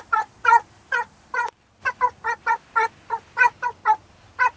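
Domestic cat meowing in a rapid run of short, repeated cries, about four a second with a brief break a little under two seconds in: insistent calling for an owner who has gone downstairs.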